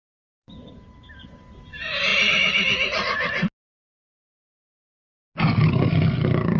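Recorded animal calls played back by an animal-sounds app: a horse whinnying that starts faint, swells about a second later and cuts off abruptly, then after a two-second pause a jaguar growling in two parts with a brief break between them.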